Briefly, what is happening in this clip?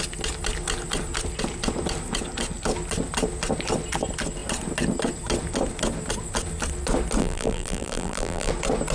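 Wire whisk beating egg yolks and flour into a batter in a glass bowl.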